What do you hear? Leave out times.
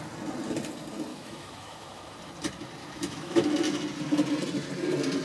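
OO9 narrow-gauge model locomotive running around the track with its train.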